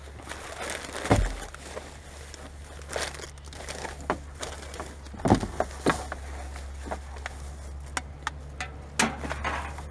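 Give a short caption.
Empty glass bottles and aluminium cans clinking and clattering in irregular knocks as they are handled and dropped among a pile of recycling, with plastic bags rustling in between.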